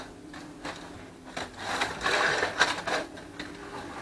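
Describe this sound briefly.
Aluminium foil crinkling and a plastic spice shaker being shaken while seasoning is rubbed into a leg of springbok, with scattered light clicks and rustles that come and go.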